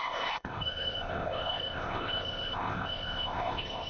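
Vehicle warning beeper, of the reversing-alarm kind, sounding a high beep about every three-quarters of a second over a low engine rumble and faint voices. It starts just after a brief drop-out about half a second in.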